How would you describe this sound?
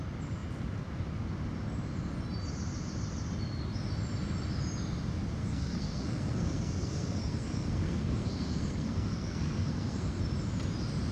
Soundscapes > Urban
INDUSTRIAL AMBIENT WIND kengwai cct
Ambient recording from an abandoned plant in the Charleroi region (25/5/25). Recorded by two Earsight standard Immersive Soundscapes microphones and a Sound Devices Mixpre6.